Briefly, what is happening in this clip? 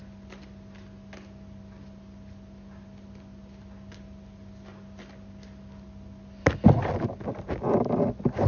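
A deck of cards being shuffled by hand: faint scattered clicks of the cards.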